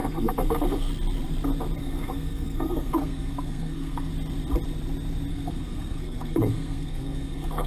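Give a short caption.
Water slapping against a small fishing boat's hull over a steady low hum.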